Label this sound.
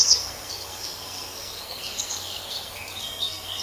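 songbird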